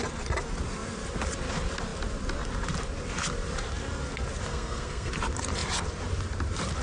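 Honeybees buzzing around an opened hive box, with a louder close buzz right at the start. Scattered light clicks run under the buzzing.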